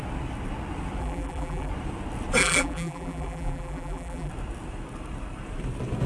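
Vehicle road and engine rumble, with one brief harsh burst of noise a little under two and a half seconds in, lasting about half a second.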